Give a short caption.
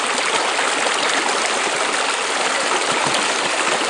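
Shallow rocky mountain stream rushing steadily over stones.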